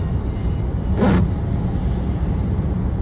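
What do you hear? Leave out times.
Steady road and tyre noise inside a car's cabin on a wet highway.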